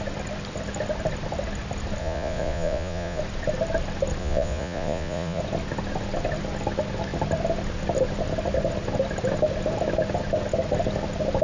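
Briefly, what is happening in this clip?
Water in a pond heard underwater: a continuous muffled bubbling and trickling, with a steady low hum beneath it.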